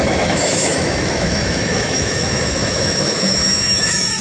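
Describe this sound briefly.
Freight cars of a mixed manifest train rolling past close by: a steady rumble of steel wheels on rail, with brief wheel squeals.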